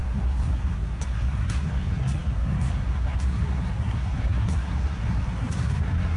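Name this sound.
footsteps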